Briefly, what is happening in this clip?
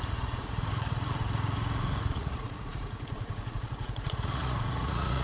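Motorcycle running along the road.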